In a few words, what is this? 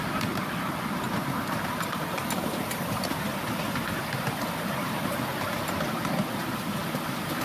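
steam locomotive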